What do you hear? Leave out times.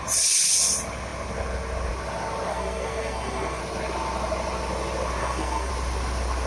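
Plasser & Theurer track maintenance machines rolling slowly past with their diesel engines running, a steady low rumble.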